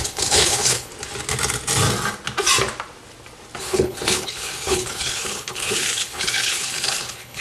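Fillet knife cutting and scraping through a ladyfish on a bamboo cutting board: irregular strokes of the blade, with short knocks against the board and brief pauses between them.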